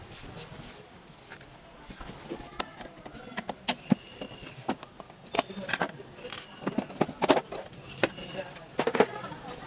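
Scattered light clicks and knocks from hands handling the plastic casings, wiring and supply cord of opened multipoint electric water heaters. The clicks come more often in the second half.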